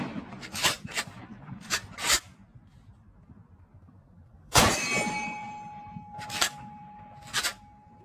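Shots from a TriStar Cobra III Marine pump-action 12-gauge shotgun firing 3-inch slugs, each followed by metallic clacks of the spring-assisted pump being racked back and forward. It opens on the fading tail of one shot, racks twice about one and two seconds in, fires again about five seconds in with a long fading report, then racks again twice.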